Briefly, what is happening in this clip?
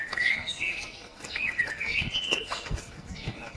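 Wild birds singing in the forest: several short, high warbling phrases.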